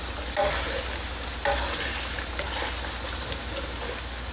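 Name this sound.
stirring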